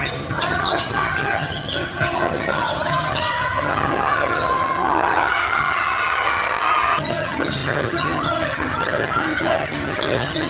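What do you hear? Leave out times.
Live game sound in a gym: a basketball bouncing on hardwood, sneakers squeaking, and players and coaches calling out.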